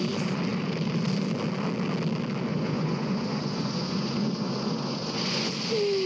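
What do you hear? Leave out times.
Film soundtrack storm effect.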